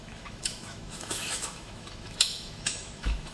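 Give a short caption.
Cooked lobster shell cracking and snapping as it is pulled apart by hand.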